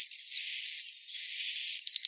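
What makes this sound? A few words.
lure call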